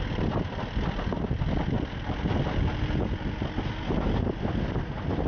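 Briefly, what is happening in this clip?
A vehicle engine running steadily, a low rumble under continuous rough noise.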